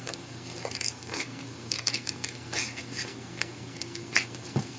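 Small scissors snipping through a cardboard toilet paper roll: faint, irregular snips roughly every half second.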